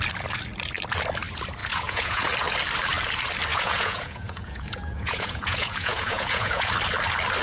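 A hand swishing and churning muddy, foamy water in a plastic basin: busy sloshing and splashing, with a short lull about halfway through.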